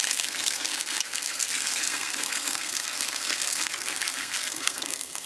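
Braised snails sautéing in hot melted butter in a pan, a steady sizzle.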